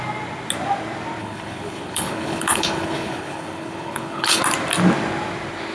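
Scattered clicks and taps of a computer mouse and keyboard, a few at a time, over a faint steady hum.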